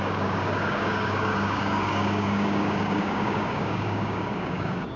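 Street traffic: a motor vehicle's engine running close by, a steady low hum under a loud, even rush of road noise. It starts suddenly and drops away suddenly about five seconds in.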